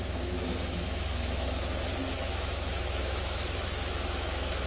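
Electric pedestal fan running beside the microphone: a steady low drone with a fast, even flutter.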